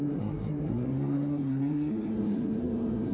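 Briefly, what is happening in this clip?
Snowbike engine, a dirt bike engine driving a snow track, running hard under throttle.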